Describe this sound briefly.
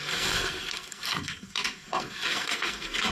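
Scattered crunches, scrapes and clicks of footsteps and movement over rubble and debris, a handful of short irregular sounds in a small echoing room.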